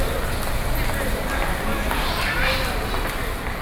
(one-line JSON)
{"title": "New Taipei City, Taiwan - At the station mall", "date": "2012-11-10 14:58:00", "latitude": "25.01", "longitude": "121.46", "altitude": "20", "timezone": "Asia/Taipei"}